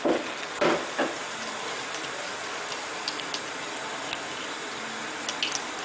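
Thin stream of tap water trickling steadily into a stainless steel sink as a cat drinks from it. Three short knocks in the first second and a half, then a few faint clicks.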